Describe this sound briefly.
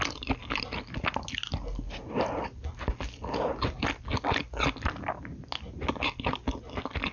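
Close-miked chewing of a chocolate choux pastry with chocolate cream filling: a dense run of small sticky mouth clicks and soft crackles.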